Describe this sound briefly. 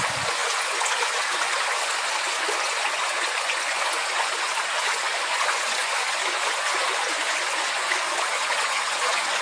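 Small brook babbling: a steady rush of running water.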